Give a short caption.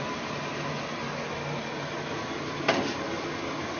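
Crisp deep-fried okra slices rattling as they are tipped from a perforated steel skimmer into a steel pot.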